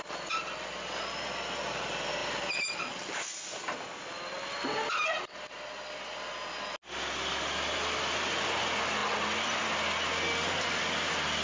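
Heavy truck's diesel engine running under load as the container-laden truck crawls over a rutted dirt road. The sound drops out abruptly about six and a half seconds in, then the engine runs louder and steadier.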